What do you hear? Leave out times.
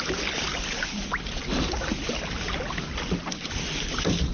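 Wet drift net being hauled by hand over a boat's gunwale.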